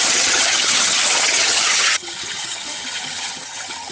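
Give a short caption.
Water poured from a pot splashes steadily onto eggplants in a large metal basin.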